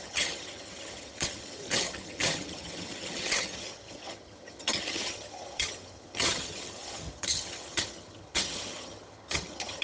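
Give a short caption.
Machete chopping into weeds and soil.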